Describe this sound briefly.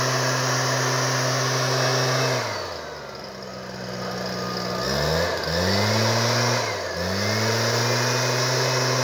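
Stihl SR 5600 backpack mist blower's two-stroke engine running steadily at high speed.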